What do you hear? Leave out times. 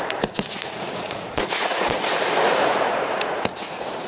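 Homemade nine-shot 25 mm firework cake firing.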